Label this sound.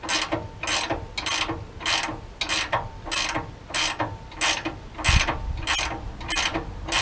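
ratchet wrench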